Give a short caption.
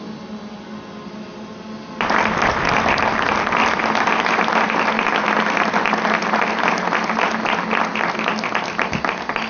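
Audience applauding in two rounds.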